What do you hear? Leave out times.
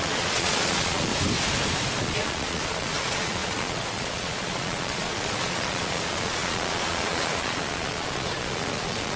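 Typhoon wind and heavy rain making a steady, dense rush.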